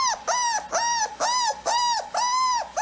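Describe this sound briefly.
A puppy crying.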